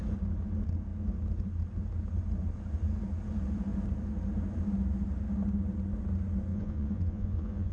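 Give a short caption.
Steady wind rush and road rumble from a road bike ridden at race speed, with wind buffeting the microphone.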